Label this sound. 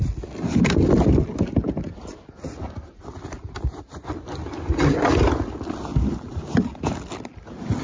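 gear handling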